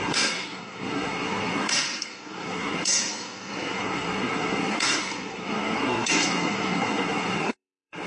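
Kitchen knife blade striking a glass bowl as it cuts watermelon into chunks: five sharp, unevenly spaced clinks with a short ring, over steady background noise.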